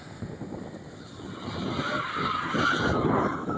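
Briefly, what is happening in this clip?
BMW E30 318is drifting: tyres squealing as the car slides, over its four-cylinder engine at high revs.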